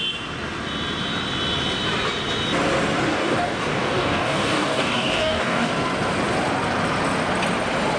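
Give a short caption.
City road traffic: engines and tyres of passing vehicles, with horns honking repeatedly.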